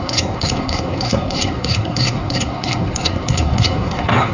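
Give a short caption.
Small blade of a Victorinox keychain knife being stroked along a small white sharpening stick.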